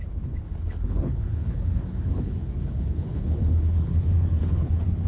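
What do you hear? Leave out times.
Toyota Calya driving, heard from inside the cabin.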